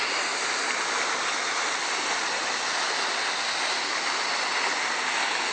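Steady rushing of running water in a plaza fountain pool.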